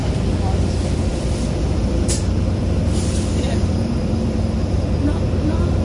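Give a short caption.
Steady hum of a Wright Gemini 2 double-decker bus's engine heard from the upper deck.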